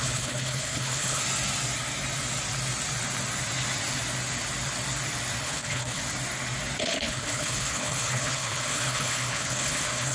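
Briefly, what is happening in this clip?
Steady hum and hiss of beef, onion and cabbage cooking in an enamel pot over a gas burner, with three sharp knocks of a silicone ladle against the pot.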